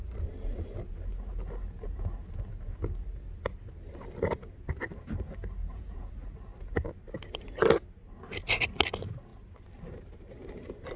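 Fingers scratching and rubbing against skin right at the microphone, with scattered sharp clicks; the loudest scrapes come a little past halfway.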